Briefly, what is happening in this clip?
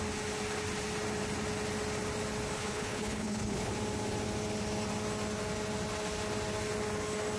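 A ship's emergency diesel generator running steadily under load during its on-load test: a loud, constant engine drone with a steady whine over it.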